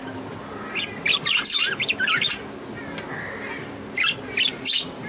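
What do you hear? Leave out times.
Budgerigar flock chirping and chattering.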